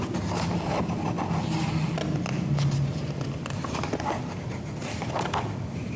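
Soft paper rustling and scattered small clicks as a picture book is opened, its pages handled and turned.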